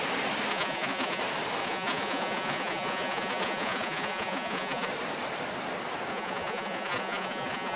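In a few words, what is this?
ocean surf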